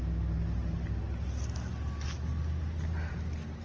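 Car engine idling, a steady low hum heard from inside the cabin, slowly fading.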